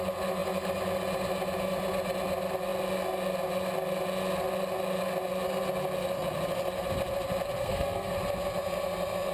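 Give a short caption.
DJI Phantom quadcopter's motors and propellers running steadily: an even, droning buzz on fixed pitches, with some wind noise on the microphone.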